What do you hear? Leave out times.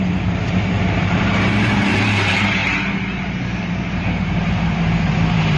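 Vehicle engine and road noise heard from inside a moving vehicle.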